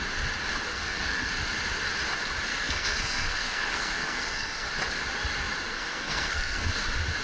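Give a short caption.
Whitewater rapids rushing and churning around an inflatable raft: a steady wash of water, with low rumbles of buffeting on the microphone.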